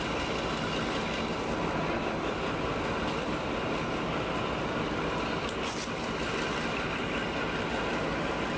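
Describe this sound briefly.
Class 52 'Western' diesel-hydraulic locomotive running its twin diesel engines as it draws a train slowly along the platform.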